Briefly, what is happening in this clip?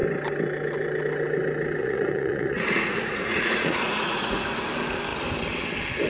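Kyosho Blizzard RC snowcat's electric motor and gear drive whining as it drives its tracks through deep powder snow, the whine dropping out briefly a few times as the throttle comes off.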